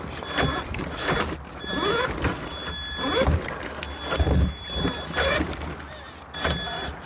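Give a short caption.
The electric motor of a Traxxas Summit RC monster truck whines, rising and falling as the truck drives through water and mud and over rocks. Splashing runs through it, with frequent sharp knocks from the chassis and tyres.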